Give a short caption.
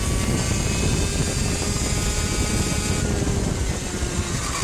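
Two-stroke racing kart engine at high revs, heard onboard over wind rush.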